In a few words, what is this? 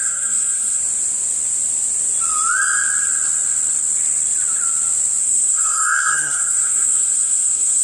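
animal call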